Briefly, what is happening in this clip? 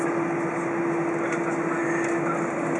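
Airbus A320 cabin noise on the ground: a steady rush of engine and air-conditioning noise, with a constant low hum running under it.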